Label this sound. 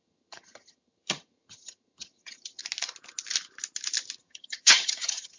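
card pack wrapper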